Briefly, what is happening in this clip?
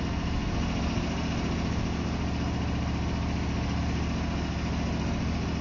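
Wood-Mizer LT40 portable band sawmill running steadily between cuts.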